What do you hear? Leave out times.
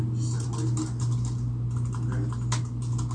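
Typing on a computer keyboard: a quick, irregular run of keystrokes that goes on throughout, over a steady low hum.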